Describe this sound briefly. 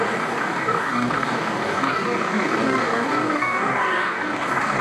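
Model diesel locomotive running with a steady engine sound under the murmur of an exhibition-hall crowd.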